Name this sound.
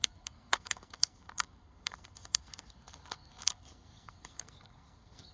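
clicks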